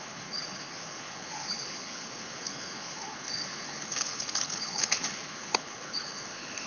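Outdoor ambience: a steady high insect drone with short bird chirps about once a second. From about three and a half to five seconds in, a spell of crackling from dry leaves as the monkeys shift about on them, then one sharp click.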